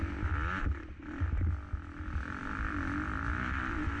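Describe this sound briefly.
KTM 250 SX-F motocross bike's single-cylinder four-stroke engine revving hard, its pitch climbing and dropping with every throttle change. A heavy, fluttering wind rumble on the microphone runs under it.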